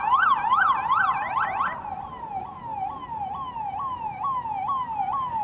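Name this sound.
siren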